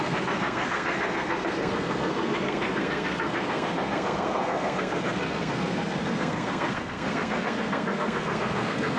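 Steam-hauled train double-headed by GWR King class 6024 King Edward I and Castle class 5029 Nunney Castle running past close below: locomotive exhaust and the coaches rolling over the rails, a loud continuous rush with rapid beats, dipping briefly about seven seconds in.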